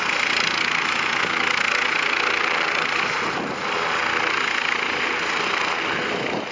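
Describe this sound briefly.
Leonardo AW169 twin-turbine helicopter running on the ground with its rotors turning.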